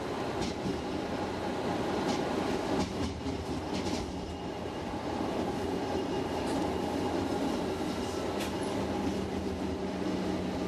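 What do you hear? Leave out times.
Cab-end interior of a Tvärbanan A32 light-rail tram running along the track.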